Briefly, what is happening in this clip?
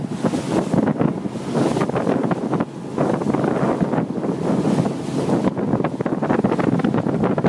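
Wind buffeting the microphone in gusts over the rush of water along the hull of a boat under way on open sea.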